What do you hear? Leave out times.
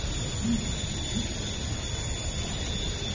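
Streamside outdoor ambience: a steady low rumble with faint, steady high-pitched tones above it. Every few moments there is a faint, short, low sound.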